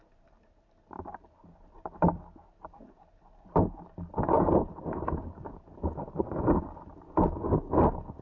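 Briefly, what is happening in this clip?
Heard underwater.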